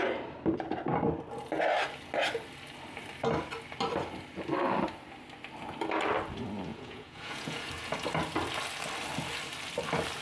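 Silicone spatula scraping and knocking on a non-stick pan, stirring cumin seeds in oil. About halfway through, chopped garlic in the hot oil starts a steady sizzle, with spatula strokes going on over it.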